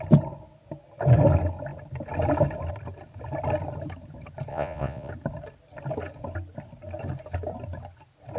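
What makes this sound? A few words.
water rocket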